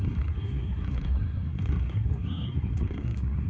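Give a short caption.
Persian kitten purring steadily.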